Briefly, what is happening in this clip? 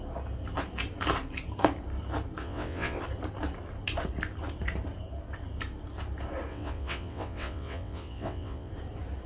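Close-up mouth sounds of chewing a mouthful of curry and rice eaten by hand: irregular smacks and clicks of lips and tongue, with no steady rhythm.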